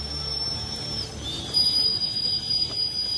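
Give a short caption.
Electric RC crawler trucks driving over a dirt trail: a high-pitched motor and gear whine that steps and drifts in pitch as they move.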